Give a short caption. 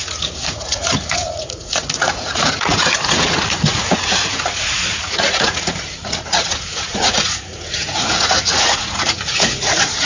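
Steel trowel working wet cement mortar: scraping it up from a mortar trough and slapping and spreading it onto a brick wall, a constant run of scrapes, clicks and wet slaps.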